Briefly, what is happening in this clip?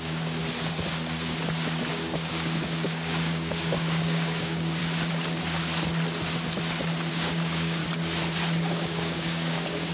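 Small boat's outboard motor running steadily under way, a constant engine hum under the rush of water splashing off the hull and wind buffeting the microphone.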